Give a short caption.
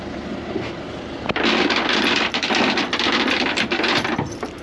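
Boat engine running steadily at low revs.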